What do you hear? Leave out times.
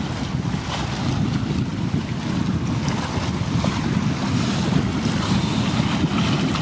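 Wind buffeting the microphone as a steady, fluctuating rumble, over the wash of choppy sea water.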